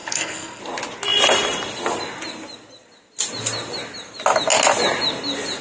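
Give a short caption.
Hand tools set down one by one on a plywood board: paintbrushes, a pencil and a craft knife give a series of separate light knocks.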